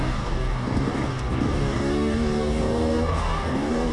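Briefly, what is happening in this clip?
KTM 300 EXC TPI two-stroke enduro motorcycle engine, heard close up from on board, revving hard in repeated surges. Its pitch climbs with each burst of throttle and falls back between them as the bike is ridden over a dirt course.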